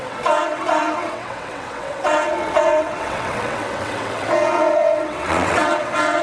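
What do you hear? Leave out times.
Truck air horn sounding a series of blasts.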